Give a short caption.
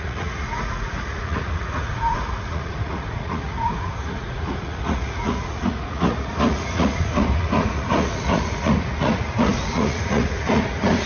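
Steam locomotive working past, its exhaust beats growing steadily louder.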